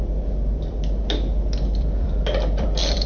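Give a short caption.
Metal clinks and short scrapes of a BMX front peg and a socket wrench being worked onto the front wheel's axle, with several sharp clicks scattered through, over a steady low hum.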